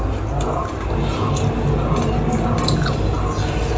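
Close mouth sounds of eating by hand: wet chewing and smacking, with small clicks and squishes as fingers pick through rice and fish on a steel plate, over a steady low hum.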